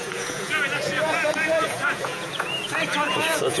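Voices of players and spectators at a football match, calling and chatting throughout, with a man speaking close to the microphone at the very end. A couple of short sharp knocks sound, one early and one late.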